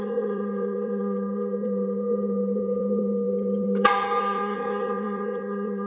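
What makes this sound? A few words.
bell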